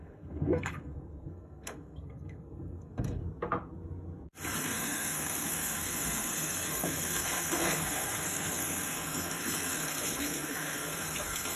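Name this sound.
sink water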